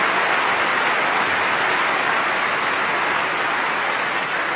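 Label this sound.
applause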